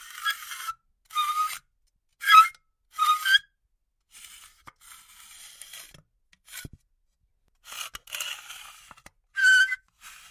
Sound effects > Objects / House appliances
Soap tray sliding (annoying sound)
Subject : Sliding a plastic soap tray against the bathroom sink, to make this stringent/strident sound. Date YMD : 2025 04 22 Location : Gergueil France. Hardware : Tascam FR-AV2, Rode NT5 Weather : Processing : Trimmed and Normalized in Audacity.
stringent, strident, soap-tray, screetching, NT5, fr-av2, rubbing, plastic, tascam, moving, rode